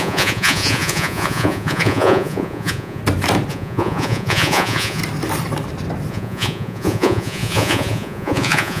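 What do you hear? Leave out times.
Paperboard bakery box being folded by hand on a tabletop: scattered crackles, scrapes and taps of the card creasing and sliding.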